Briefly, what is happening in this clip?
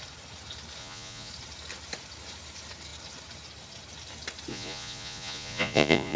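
Broiler chicken clucking in short groups of low calls.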